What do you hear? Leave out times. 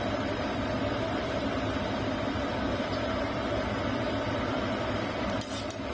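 Steady loud hum of a kitchen stove and fan running under a wok of simmering soy-sauce braising liquid.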